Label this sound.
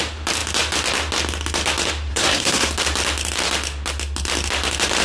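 firework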